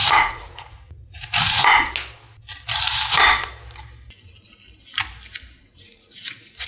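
A chef's knife slicing through a whole onion on a wooden cutting board: three slow strokes, each a crisp crunch ending in a knock of the blade on the board. After them come a few fainter crackles as the thin slices are pulled apart into rings.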